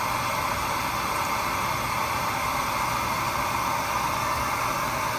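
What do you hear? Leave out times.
Steady, even hiss of rushing air, unchanging throughout with no clicks or other events.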